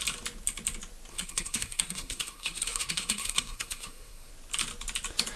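Typing on a computer keyboard: runs of quick keystrokes, with a short pause a little after three and a half seconds in before a few more keys.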